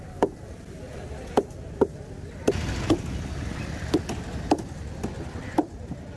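Heavy hook-tipped fish knife chopping through a fish into steaks on a wooden table. About a dozen sharp chops come at uneven intervals, roughly half a second to a second apart.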